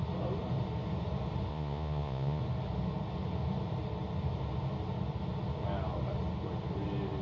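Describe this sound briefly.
Steady low rumble of a laboratory fume hood's extraction fan.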